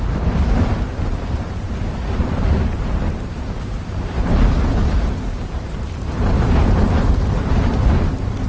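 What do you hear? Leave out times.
Lava fountaining and splashing in an erupting volcanic vent.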